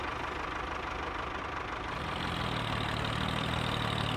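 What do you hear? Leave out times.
Tractor engine starting.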